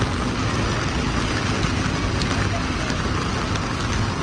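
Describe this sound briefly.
Heavy rain falling steadily: a dense hiss full of fine pattering drops, with a low rumble underneath.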